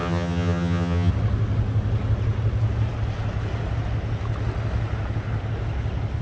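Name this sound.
ocean waves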